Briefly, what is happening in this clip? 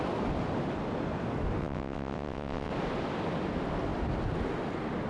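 Surf washing in over the shallows: a steady rush of small breaking waves and foam.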